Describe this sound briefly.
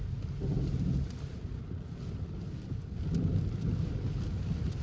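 Heavy rain on a car's windshield and body with rumbling thunder, heard from inside the moving car during a severe thunderstorm.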